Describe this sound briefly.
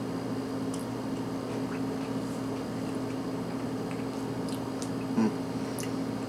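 A person chewing a piece of crispy bacon.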